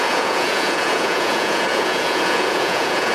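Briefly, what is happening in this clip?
Freight train of tank cars rolling past at steady speed: the continuous sound of steel wheels on rail, with a faint steady high tone running through it.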